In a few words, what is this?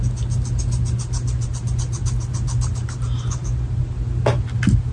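scissors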